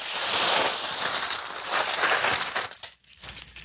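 A large plastic bag rustling as a heap of wrapped candy pours out of it onto a desktop, the wrappers crinkling; the noise dies down about three seconds in.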